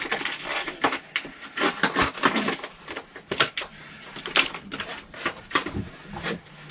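Irregular rustles, clicks and small knocks of objects being handled on a workbench, paper or packaging rustling among tools.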